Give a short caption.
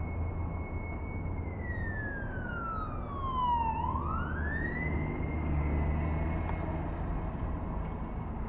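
Fire truck siren on a slow wail.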